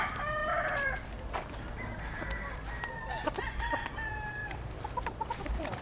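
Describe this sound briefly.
Gamecock roosters crowing again and again in drawn-out calls, with some clucking between.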